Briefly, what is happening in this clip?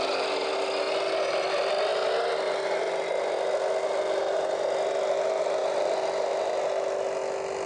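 Scale RC Volvo L250G wheel loader's electric motors whining, gliding up and down in pitch as it drives and works its bucket, over a steady drone.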